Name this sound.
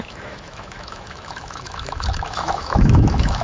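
trickling water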